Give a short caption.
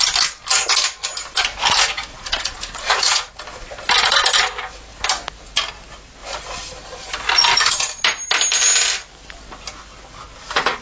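A loose drill bit rattling and clinking inside the metal chassis of a DEC RX02 floppy drive as the drive is tilted and shaken to work it out.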